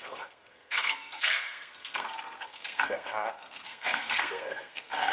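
Rust-thinned sheet-metal heat shield on an exhaust pipe being bent and torn off by hand: repeated metallic scraping, crunching and clattering.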